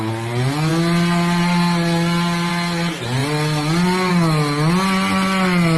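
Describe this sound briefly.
Two-stroke chainsaw cutting wood, its engine revving high and sagging under load over and over.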